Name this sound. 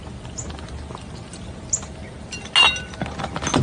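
cat flap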